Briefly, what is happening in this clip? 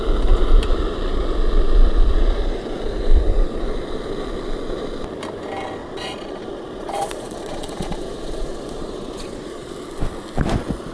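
MSR canister camp stove burner running steadily under a frying pan.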